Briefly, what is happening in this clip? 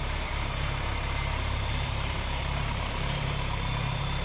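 Farm tractor engine running steadily while towing a portable grain auger, its note stepping up or down a few times.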